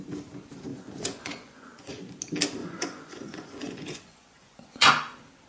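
Screwdriver loosening the terminal screws on a fridge compressor's start relay and overload block: faint, irregular small clicks and ticks of metal and plastic. About four and a half seconds in there is one louder, short burst of noise.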